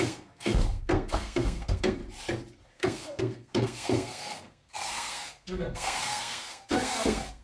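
Scraping and rubbing from stone-floor work with mortar, in short choppy stretches, with voices in between.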